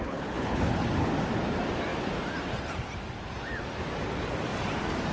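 Small surf waves washing up onto a sandy beach in a steady wash, with wind on the microphone.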